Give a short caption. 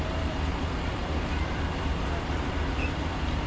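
A roll-on/roll-off passenger ferry's diesel engines running as it manoeuvres in to berth, a deep, steady hum.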